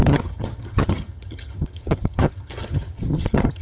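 Cardboard box and its paper packing being handled and opened by hand: an irregular run of loud knocks and rustles, loudest right at the start, with further bursts about one, two and three and a half seconds in.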